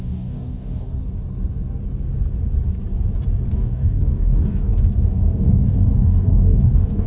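Low road and tyre rumble inside the cabin of a 2023 Tesla Model S Long Range, growing louder as the car picks up speed from a crawl. A low steady hum stops about a second in, and a few faint ticks come near the middle.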